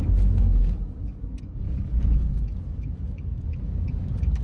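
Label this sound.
car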